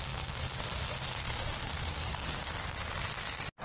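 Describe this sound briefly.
Chicken skewers sizzling on a charcoal grill: a steady hiss with faint crackles from the hot coals.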